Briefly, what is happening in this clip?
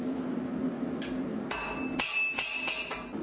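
Forged steel grappling-hook pieces clinking against each other and against a steel workbench as they are slotted together by hand, a few sharp clinks over a faint steady hum.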